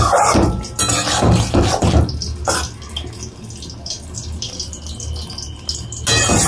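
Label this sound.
spatula on pan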